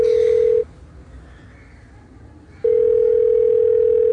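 Telephone ringback tone heard through the phone: a steady low beep about two seconds long, a two-second gap, then the beep again about three seconds in. This is the sound of a call ringing at the far end, waiting to be answered.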